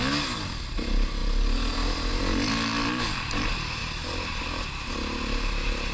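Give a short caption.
Husqvarna trail bike engine running under throttle while being ridden.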